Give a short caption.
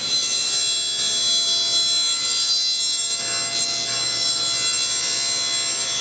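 A few sharp paring strokes of a hand chisel on walnut.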